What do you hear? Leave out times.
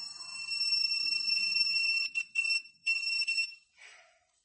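KAXYUYA K88 RF detector's buzzer sounding a steady high-pitched alarm tone as it picks up a wireless router's signal.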